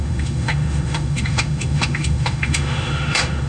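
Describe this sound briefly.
Spinning fishing reel handled and wiped down after oiling: light clicks and ticks throughout.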